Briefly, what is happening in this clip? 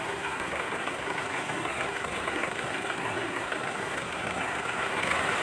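A motor running steadily under load with a fast pulsing beat.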